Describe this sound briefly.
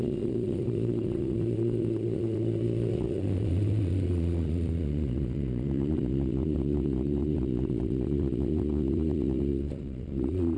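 Honda CBR900RR Fireblade's inline-four engine heard from on the bike while riding.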